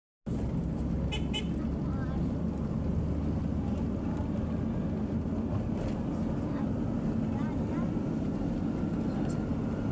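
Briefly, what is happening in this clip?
Steady engine, road and wind noise heard from inside a moving vehicle.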